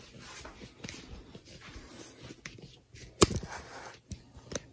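Handling noise of a phone rubbing against clothing as it is moved, with one sharp knock about three and a half seconds in and two smaller clicks near the end.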